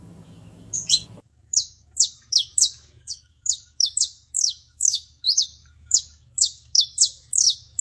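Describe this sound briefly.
Saffron finch singing.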